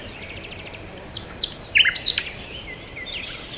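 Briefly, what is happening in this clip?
Songbirds singing in overlapping phrases.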